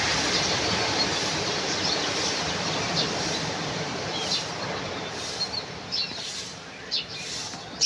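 Small birds chirping: short, high calls scattered through, the loudest about eight seconds in. Beneath them runs a soft, steady background rush that eases off a little after the middle.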